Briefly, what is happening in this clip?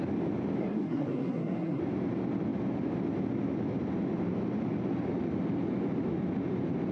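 Steady cabin noise of a Boeing 777-200 in flight: a deep, even rush of engines and airflow. Its loudness steps up or down slightly a few times.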